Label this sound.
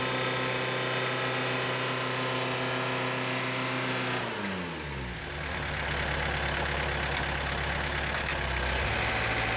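tractor engine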